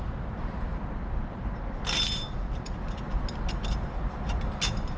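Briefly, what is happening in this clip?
Steel clutch plates and friction discs clinking as they are slid down the splines into a Chrysler 62TE transmission input drum to build up the underdrive clutch pack.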